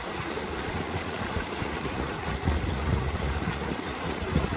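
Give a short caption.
Solar pump's water outflow gushing from a pipe and splashing into a flooded field, a steady rush, with wind buffeting the microphone in gusts.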